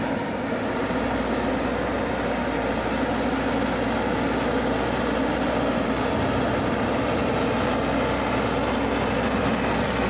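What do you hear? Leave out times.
Thaco Forland diesel dump truck loaded with bricks.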